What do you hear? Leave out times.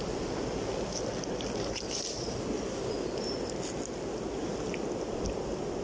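Breeding chorus of many common frogs (Rana temporaria) calling together at a spawning pond, a steady low purring croak.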